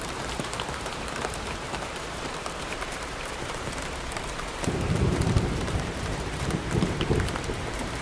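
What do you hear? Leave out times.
Steady rain.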